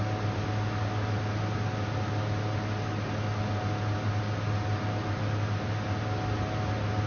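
Steady low machine hum with an even hiss and a few faint steady tones above it, unchanging throughout: running machinery such as a fan or motor.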